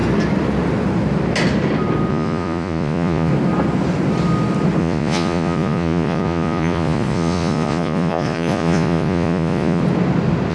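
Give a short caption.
Hydraulic excavator demolishing a building: a steady diesel engine rumble with scattered knocks and crashes of breaking debris.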